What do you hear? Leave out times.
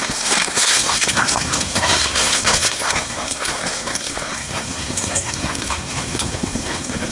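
Footsteps crunching and rustling through dry fallen leaves, an uneven run of soft crackles.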